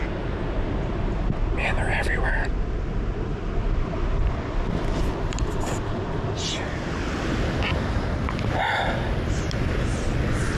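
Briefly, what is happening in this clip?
Soft, whispered speech in a few short bursts over a steady low rush of outdoor background noise.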